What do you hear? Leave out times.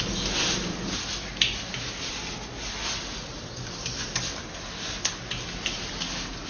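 Hands pressing and stretching oiled msemen dough out thin on a countertop: soft rubbing and smoothing, broken by many small sticky clicks and pats as palms and fingers lift off the oily dough.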